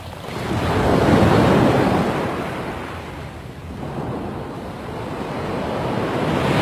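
Small waves breaking and washing up a sandy beach, the surf swelling twice, about one and a half seconds in and again near the end.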